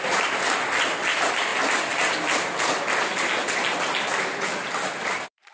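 Applause, a group of people clapping steadily by hand. It cuts off suddenly near the end.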